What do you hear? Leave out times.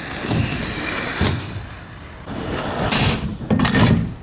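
Skatepark riding.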